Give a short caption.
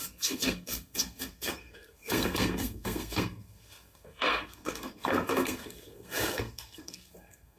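Plastic casing halves of a kitchen weighing scale handled on a wooden workbench: irregular clicks and knocks, with a few stretches of scraping and rubbing.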